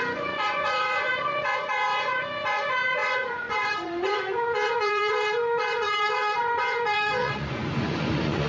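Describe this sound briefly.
Basuri 'telolet' bus horns playing tunes in quick stepping notes, several tones at once, over passing traffic.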